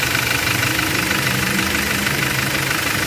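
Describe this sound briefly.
Hyundai Porter II's common-rail diesel engine idling steadily.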